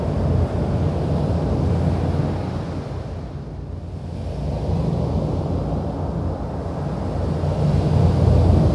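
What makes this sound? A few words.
ambient noise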